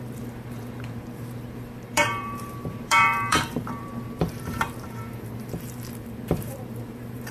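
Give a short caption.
Metal spoon stirring rice in a stainless steel pan, clinking and scraping against the pan with short metallic rings.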